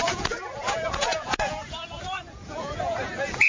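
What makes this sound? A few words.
whistle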